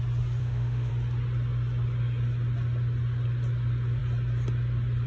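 A steady low hum, even in level and pitch, with a few faint clicks near the end.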